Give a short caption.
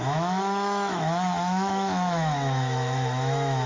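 Husqvarna 365 two-stroke chainsaw running at high revs while cutting into an old sapodilla stump. The engine note sags under load and picks up again several times.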